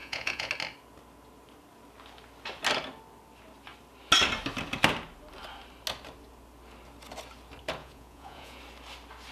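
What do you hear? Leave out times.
Hard plastic parts of a Hoop Master hooping station and a Mighty Hoop magnetic embroidery hoop being handled and fitted together: scattered sharp clicks, knocks and taps at irregular intervals. There are a couple of rustling stretches from a sheet of embroidery stabilizer being handled.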